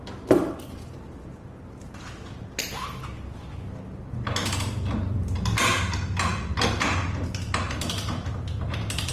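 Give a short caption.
Hand tools working on a car's front suspension while a new stabilizer link is fitted to the strut: scattered metallic clinks and knocks.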